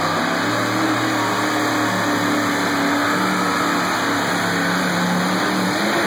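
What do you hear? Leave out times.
Pulling tractor's engine running low.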